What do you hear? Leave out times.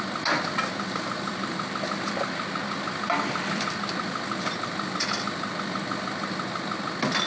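Small rear-loader garbage truck idling with a steady drone.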